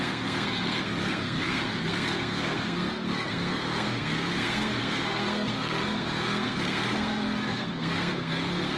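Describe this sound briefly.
Big Dog chopper's S&S 107 V-twin revving in short blips.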